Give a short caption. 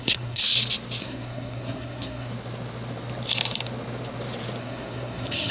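Hunter Original oil-bath ceiling fan with its cast-iron motor, pulled up to high speed.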